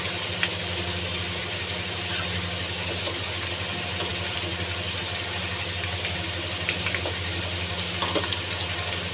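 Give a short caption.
Mutton chops deep-frying in hot oil: a steady sizzle and crackle over a constant low hum.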